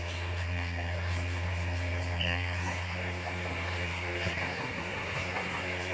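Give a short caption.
Komatsu D31PX crawler bulldozer's diesel engine running steadily with a low drone, with clatter from its steel tracks.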